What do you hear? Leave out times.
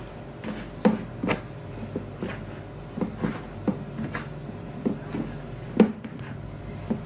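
Hands kneading glutinous rice flour dough in a plastic bowl: irregular soft thumps and knocks as the dough is pressed and slapped against the bowl.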